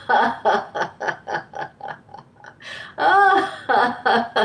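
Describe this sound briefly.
A woman laughing on purpose, laughter-yoga style, in two long bouts.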